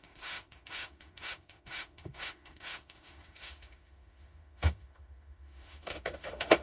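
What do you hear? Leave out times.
Hand trigger spray bottle squirting water in quick repeated pumps onto a brick stove.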